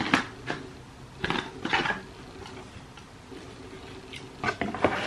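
Packaging and parts of a Philips Hue kit being handled: clicks and rustles in three short bursts, the last and longest near the end.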